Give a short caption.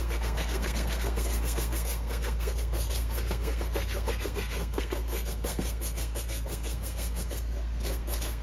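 Stiff bristle brush scrubbing a leather boot upper in rapid back-and-forth strokes, a continuous scratchy rubbing, over a steady low hum.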